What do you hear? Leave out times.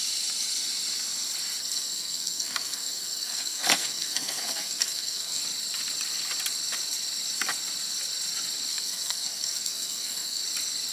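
Steady high-pitched chorus of insects, with a few light clicks and rustles of bamboo strips being woven by hand.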